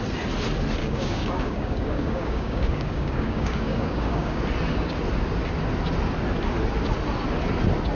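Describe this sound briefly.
Busy city-square street ambience.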